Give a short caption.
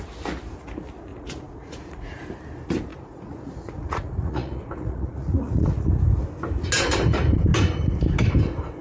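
Footsteps on a paved passage and the metal latch of a wooden garden gate being worked: a string of clicks and knocks.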